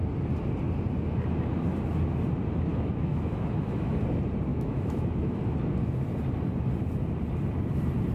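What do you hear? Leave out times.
Cabin running noise of an N700 series Shinkansen travelling at high speed: a steady low rumble of wheels, track and air, with a faint steady high whine.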